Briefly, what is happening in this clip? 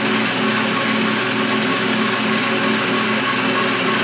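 Powermatic 1150 drill press motor switched on through its new three-pole contactor, starting abruptly and running with a steady hum.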